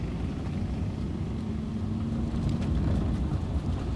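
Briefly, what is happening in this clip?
Car driving slowly along a narrow lane, heard from inside the cabin: steady engine and road noise.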